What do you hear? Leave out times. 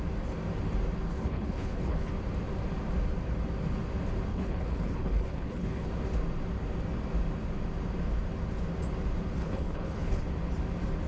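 Cabin noise of an Airbus A319 taxiing: a steady low rumble with a hum of several even tones from the jet engines, and a few faint clicks.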